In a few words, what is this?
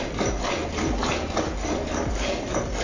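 hand milking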